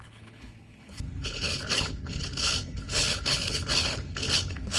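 Small hobby servo motors inside a foam-and-epoxy puppet hand, whirring and grinding in short repeated surges, a few a second, as they swing the thumb back and forth. They start about one and a half seconds in, after a quieter stretch.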